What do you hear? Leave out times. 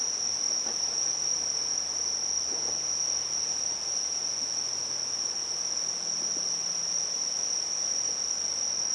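Crickets trilling in one unbroken, steady high-pitched chorus.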